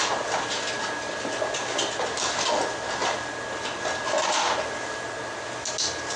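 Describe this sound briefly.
Craft tools and card being handled on a work mat.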